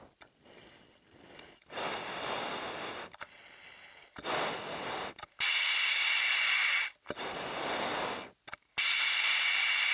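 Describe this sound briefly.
A woman breathing through an MBU-12 oxygen mask.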